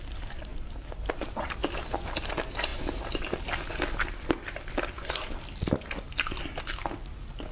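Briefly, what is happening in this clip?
Close-miked eating: biting and chewing saucy braised chicken wings held in the fingers, with many irregular wet mouth clicks and smacks.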